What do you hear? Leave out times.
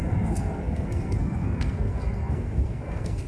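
Cabin noise of an Airbus A380-800 rolling out after landing: a dense low rumble of engines and wheels that slowly eases as the aircraft slows.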